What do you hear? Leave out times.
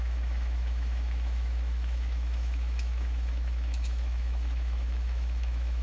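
Fish braising in sauce in a nonstick frying pan, with a faint simmering sizzle.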